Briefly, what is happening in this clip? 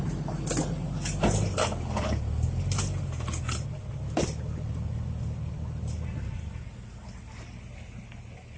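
Off-road 4x4's engine running at low revs, with several sharp knocks over it.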